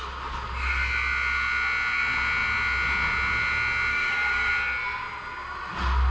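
A held buzzer tone of several pitches, steady for about four seconds, over a low rumble; about five and a half seconds in, a dull, loud thump.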